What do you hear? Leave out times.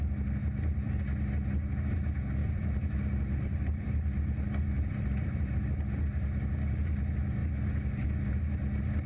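Aluminium Anytec 750 SPD boat under way at speed, its 250 hp Evinrude outboard running at a steady pitch under the rush of water along the hull.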